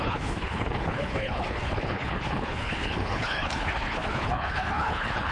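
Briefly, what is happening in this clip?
Loud, steady wind rush on a racing bicycle's on-bike camera microphone at race speed, with scraps of voices coming through it.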